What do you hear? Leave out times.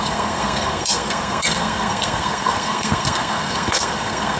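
Spoons and forks clinking and scraping against plates and a glass serving bowl while two people eat. The clinks are sharp and irregular, about a dozen of them.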